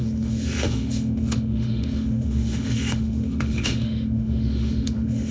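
Magic: The Gathering trading cards being slid off the front of a hand-held stack and tucked behind, one at a time. Each card makes a faint, short papery scrape, about once a second, over a steady low hum.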